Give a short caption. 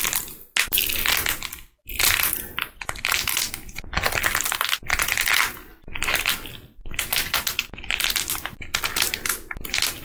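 Painted plaster-clay figures squeezed and broken by hand: dense, repeated cracking and crunching as the hardened shell splits and crumbles.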